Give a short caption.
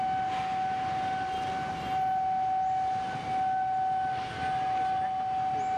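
Railway level-crossing warning alarm sounding a steady high tone, over the rumble of trains on the tracks.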